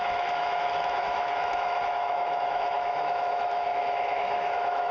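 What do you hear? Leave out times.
Tinplate model train running steadily on its track, heard from a car riding on the train: a constant high-pitched electric motor whine over the rolling noise of the wheels on the rails.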